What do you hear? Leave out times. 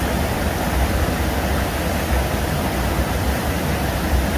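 Steady, even rush of water from a small waterfall and stream in a jungle pool.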